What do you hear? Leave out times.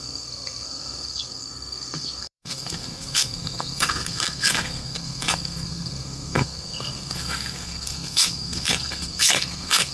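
Steady chorus of insects with a high, even buzz.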